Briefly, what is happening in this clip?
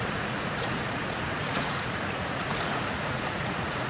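Water washing against a pebbly shore with wind noise, a steady rushing hiss.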